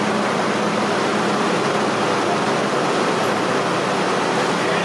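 Steady hum and rush of a stopped R42 subway car's air-conditioning and auxiliary equipment, the train standing at the platform with its doors open.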